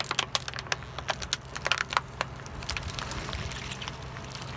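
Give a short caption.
A plastic bottle full of orbeez water beads crackling and crunching under a slowly rolling car tyre.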